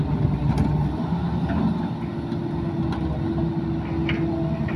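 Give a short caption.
Diesel engine and hydraulics of a Hitachi crawler excavator working under load as it digs and swings.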